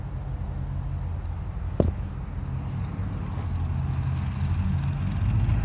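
Steady low hum of a motor vehicle engine running nearby, with one sharp click about one and a half seconds in.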